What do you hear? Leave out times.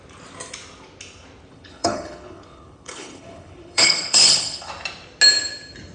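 Tableware clinking as a meal is eaten: utensils knocking against porcelain bowls and a stainless steel pot. The clicks are scattered.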